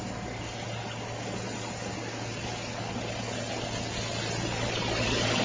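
Single-drum road roller's diesel engine running steadily with a constant low hum, growing louder near the end as the machine comes closer.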